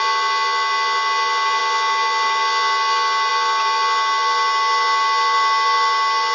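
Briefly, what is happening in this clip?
A VFD-driven electric motor running a lathe through a V-belt, with a steady, loud whine of several tones.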